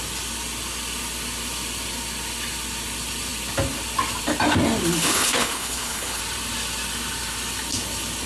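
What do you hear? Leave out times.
Kitchen faucet running steadily into a stainless steel sink during hand dish-washing.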